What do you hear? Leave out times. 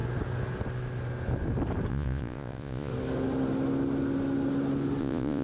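Outboard motor driving a small boat at speed, with wind buffeting the microphone.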